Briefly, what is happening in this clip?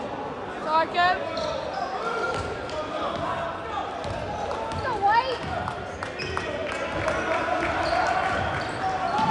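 Basketball game in a gymnasium: a ball bouncing on the hardwood court among scattered impacts and short squeals, over steady crowd chatter.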